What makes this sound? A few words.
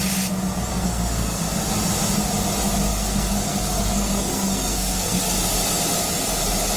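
diesel locomotive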